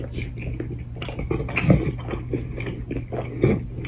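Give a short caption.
A person chewing a crunchy hard-shell taco close to the microphone: faint, irregular crunches and mouth clicks.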